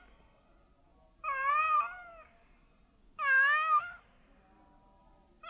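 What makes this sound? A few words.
cat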